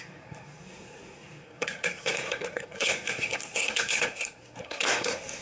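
Plastic clicks and clacks of a portable CD/cassette boombox being handled: a cassette going into the deck and its keys being pressed, a quick run of sharp clicks from about one and a half seconds in, the loudest near the end.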